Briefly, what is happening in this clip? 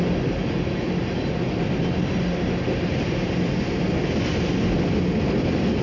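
Southbound fuel train of tank cars rolling past on the rails, a steady loud rumble.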